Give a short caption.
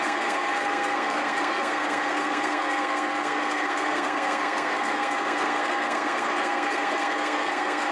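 Milling machine's face cutter taking a slow, light skim cut across the deck of a cast-iron Willys F-head engine block: a loud, steady metallic whine with a rapid, even ticking of the cutter's strikes.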